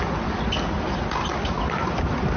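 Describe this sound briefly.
Irregular hollow pops of pickleball paddles striking the plastic ball.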